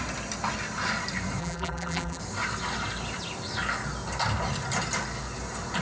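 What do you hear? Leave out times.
Film soundtrack played through a television's speakers: scattered mechanical clicks and knocks over a low steady hum as a car pulls up at a filling station.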